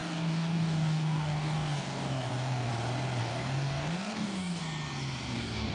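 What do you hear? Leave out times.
International Harvester 1066 hot farm pulling tractor's diesel engine under full load, pulling the weight-transfer sled.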